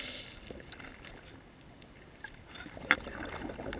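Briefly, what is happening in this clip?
Scuba regulator breathing underwater.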